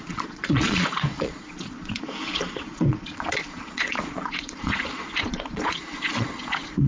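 Newborn bottle calf sucking milk from a bottle nipple, with short irregular sucking and smacking clicks as it learns to take the bottle.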